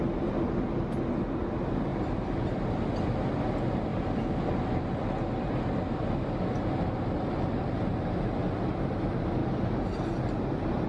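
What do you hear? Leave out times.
Steady cabin noise of a Boeing 787-8 airliner in cruise.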